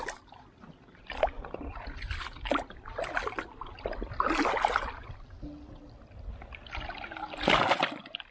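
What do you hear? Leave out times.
Shallow seawater sloshing and splashing in irregular bursts as someone wades through ankle-deep water among rocks on a tidal reef flat.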